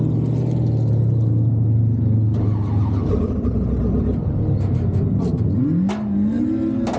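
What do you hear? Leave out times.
Sandrail engine running hard under load over the sand.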